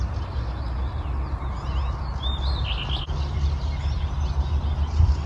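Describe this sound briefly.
Outdoor garden ambience: small birds chirping and singing now and then over a steady low rumble.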